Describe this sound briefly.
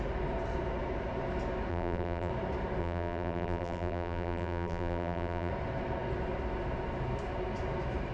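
Circle Line MRT train (Alstom Metropolis) running through a tunnel, heard from inside the carriage.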